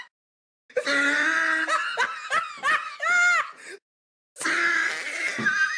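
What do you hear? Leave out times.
People laughing hard in quick repeated pulses, in three short clips that each cut off abruptly with a brief silence between.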